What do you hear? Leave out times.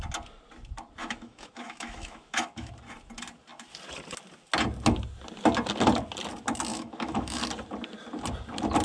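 Ratchet wrench clicking as a nut is run down on a bolt of a galvanized steel solar panel bracket, with scattered clinks of metal.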